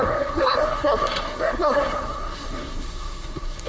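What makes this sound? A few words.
dog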